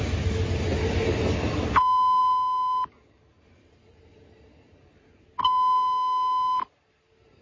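Noise of a passing Amtrak Superliner train that cuts off abruptly about one and a half seconds in, followed by two long, steady beeps of about a second each, a few seconds apart, at the same pitch: a fire dispatch radio's alert tone ahead of a call.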